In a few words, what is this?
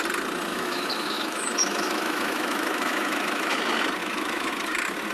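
motor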